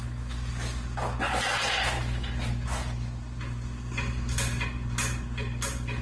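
Light handling noises from the snowblower's handlebar controls: a short scraping rustle about one and a half seconds in, then four light clicks, over a steady low hum.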